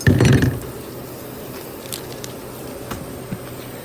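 Meat cleaver chopping through a quail carcass into a wooden log-round chopping block: two or three sharp strikes close together, about half a second in, then only a few faint taps.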